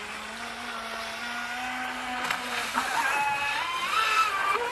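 Electric RC jet boat (Streamline Thrasher V2 on a 6S LiPo) whining across the water. The pitch is steady and creeps up slowly, then about three seconds in it jumps higher and wavers up and down with the throttle.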